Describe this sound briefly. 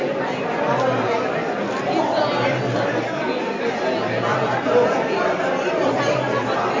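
Indistinct chatter: several people talking at once, with no single voice standing out.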